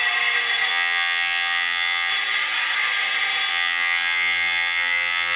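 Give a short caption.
Power tool chasing a groove into a concrete wall: loud, continuous cutting noise.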